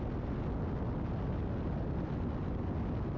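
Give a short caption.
Steady wind buffeting and road noise on a camera mounted outside a vehicle travelling at highway speed, a constant rush with a heavy low rumble and no engine note standing out.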